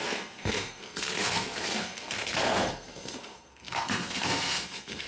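Crinkling and rustling of packaging as hands rummage in a cardboard box and lift out a foil insulation pouch, in a series of irregular bursts, the loudest about two and a half seconds in.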